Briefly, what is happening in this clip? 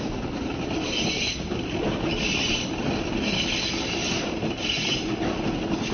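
Passenger train running through the station.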